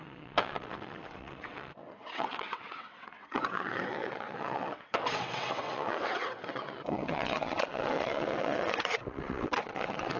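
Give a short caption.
Skateboard wheels rolling on concrete.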